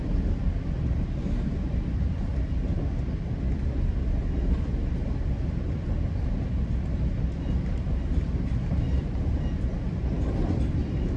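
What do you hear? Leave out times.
GO Transit passenger train running at speed, heard from inside the coach: a steady low rumble of wheels on the rails.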